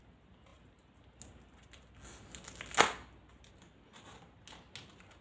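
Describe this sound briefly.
Pokémon trading cards and their packaging being handled: irregular crinkling, rustling and clicks.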